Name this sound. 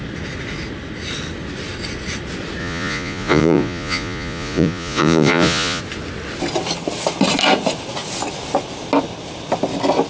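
wooden pieces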